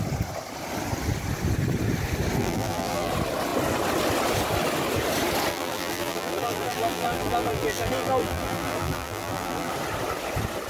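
Sea surf breaking and washing over rocks along the shore, a steady rushing noise.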